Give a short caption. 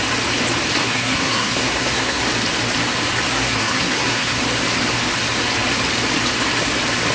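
Steady rushing noise, like running water.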